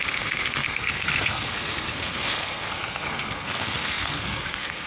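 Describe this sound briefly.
Sea water lapping and sloshing against a small boat's hull, with wind.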